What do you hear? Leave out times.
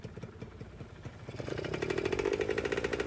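Yamaha F1ZR's two-stroke engine breathing through an EL9 Racing aftermarket exhaust, revved on the stand.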